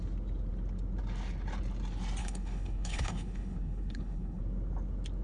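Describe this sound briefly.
Eating sounds: a fork scraping and clicking against a food container.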